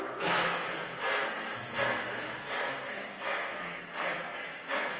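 A man breathing hard and fast while he stands at the top of a heavy barbell back squat, catching his breath between reps of a high-rep set. About eight quick, heavy breaths, roughly one every three-quarters of a second.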